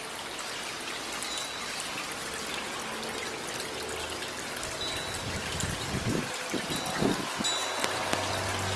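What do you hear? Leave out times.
Water from a three-tier garden fountain trickling steadily over the rim of the top bowl.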